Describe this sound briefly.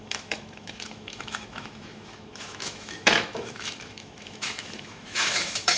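Plating sounds: a plastic vacuum bag of boiled baby potatoes being handled and rustled, and a metal spoon clicking and clinking against the bag and plate in scattered short knocks.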